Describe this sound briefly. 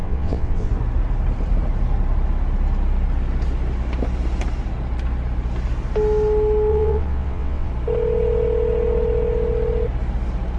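An outgoing phone call ringing unanswered inside a car: a short beep.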